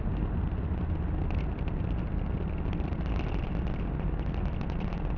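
Falcon 9 first stage's nine Merlin engines firing during ascent: a steady deep rumble with faint crackling ticks over it.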